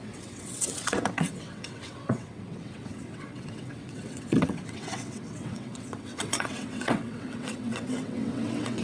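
Workshop handling sounds: a few sharp knocks and clinks as pine boards and hand tools are set down and shifted on a wooden workbench, the loudest knock about halfway through.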